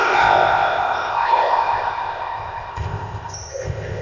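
Basketballs bouncing on a hardwood gym court: dull thuds about half a second in, then a quicker run of them near the end.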